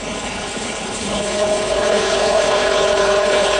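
Twin contra-rotating brushless motors with small air propellers on an RC boat whining, the pitch rising as the throttle opens about half a second in, then held high until it drops away at the end. A steady hiss of wind or water runs underneath.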